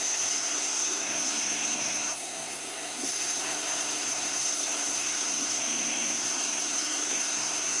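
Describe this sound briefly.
Hercus PC200 CNC lathe turning an aluminium part with a parting-tool insert.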